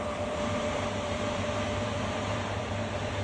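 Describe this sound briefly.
Sr1 electric locomotive hauling a heavy paper freight train away from the station at low speed: a steady electric hum and rumble with a held whine-like tone through most of it, as the locomotive and the first wagons roll past.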